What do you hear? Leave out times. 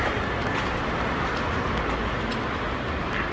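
City street traffic noise: a steady rumble of passing vehicles.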